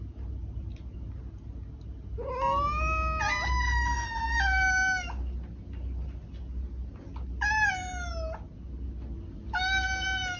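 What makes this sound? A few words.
cat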